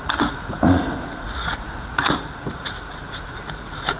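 2015-16 Upper Deck Portfolio hockey cards being flicked through by hand, one card slid off the stack at a time. Each card gives a short sharp snap, a few in all, the loudest a little past two seconds in.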